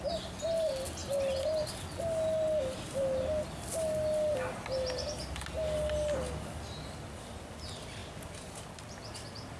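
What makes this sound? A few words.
bird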